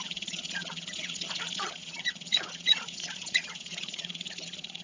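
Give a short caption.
Sharp-tailed grouse calling on a lek: a busy run of many short clucks and cackles from several birds over a steady background chorus.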